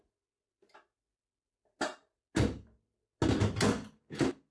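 Plastic lid of a Philips All-in-One electric pressure cooker being worked by its newly refitted handle: a series of knocks and clunks, faint at first, then louder, with several close together about three and a half seconds in.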